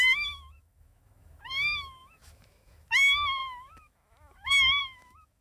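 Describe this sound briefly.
Newborn puppy crying.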